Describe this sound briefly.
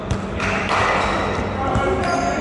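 Basketball game in an echoing gymnasium: a ball bouncing on the hardwood floor and sharp knocks, under indistinct voices of players and spectators. A faint steady low hum sits underneath.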